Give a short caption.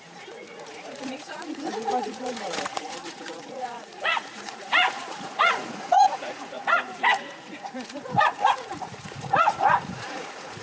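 A dog barking repeatedly.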